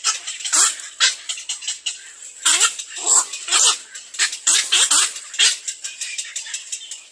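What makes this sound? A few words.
bird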